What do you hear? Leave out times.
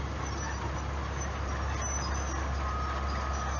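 Heavy diesel earthmoving machinery running steadily.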